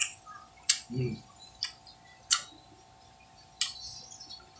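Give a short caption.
Green mango being eaten close to the microphone: sharp crunching bites into the firm fruit and wet smacking chews, in irregular bursts.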